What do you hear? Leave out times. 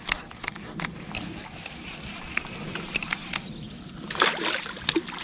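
Scattered sharp clicks and light knocks from a baitcasting reel and rod being worked from a kayak.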